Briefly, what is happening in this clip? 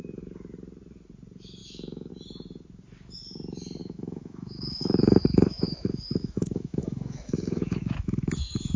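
Domestic cat purring as it is stroked, a low rumble that swells and eases with its breathing, recorded very close to its body.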